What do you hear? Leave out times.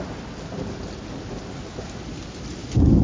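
Thunderstorm with steady heavy rain. Thunder dies away from a crack just as it begins.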